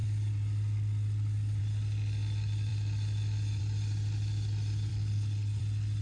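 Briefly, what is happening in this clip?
ESS VT2-625 supercharged BMW E92 M3's S65 V8 idling steadily, a low even drone with a faint steady high whine over it.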